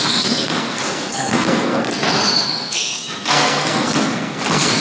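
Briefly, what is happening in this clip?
A basketball being dribbled and bounced on a gym floor, with thuds repeating irregularly and echoing in a large hall.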